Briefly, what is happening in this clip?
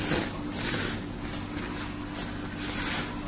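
A hand rubbing and working flour in a plastic mixing bowl.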